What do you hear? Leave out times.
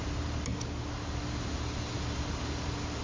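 Steady mechanical hum and hiss, with a few short, sharp knocks from the fillet knife against the fish-cleaning table.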